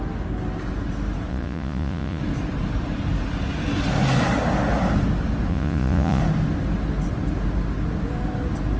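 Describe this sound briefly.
Road noise of a car driving along a highway: a steady low rumble of engine and tyres.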